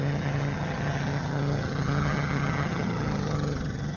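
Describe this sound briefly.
Open-frame portable gas generator running loudly and steadily.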